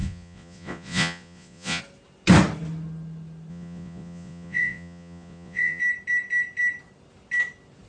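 A microwave oven being set going: a few knocks and a loud thud, then high keypad beeps, first one, then a quick run of five, then one more. After the last beep the oven starts running with a low hum near the end.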